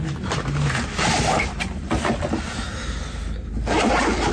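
Cardboard packaging scraping and rustling as the box is opened, then the zipper of a black semi-rigid camera carrying case being pulled open near the end.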